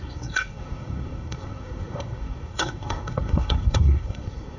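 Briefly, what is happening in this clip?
A metal spatula clinking and scraping against a metal pan and plate as food is lifted out.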